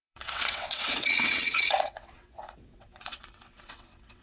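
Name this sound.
dog kibble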